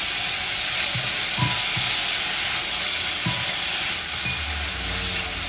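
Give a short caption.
Chicken pieces sizzling in a wok as they are stir-fried with a wooden spatula, a steady hiss.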